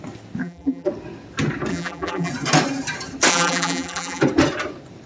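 Metal cheesecake pan being slid into a countertop toaster oven with a clatter, then the oven door shutting with a sharp clack about four and a half seconds in.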